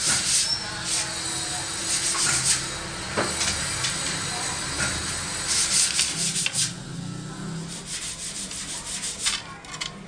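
Quick rasping strokes of hand abrasion against a spinning snooker cue part, coming in several bursts, over a steady low motor hum.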